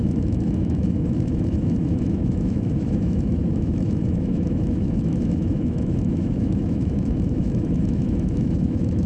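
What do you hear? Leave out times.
Airliner's jet engines at takeoff thrust and its wheels rumbling on the runway during the takeoff roll, heard from inside the cabin.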